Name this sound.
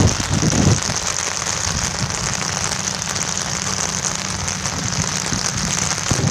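wind and rain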